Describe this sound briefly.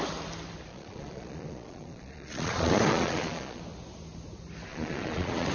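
Small ocean waves breaking and washing up on a sandy beach.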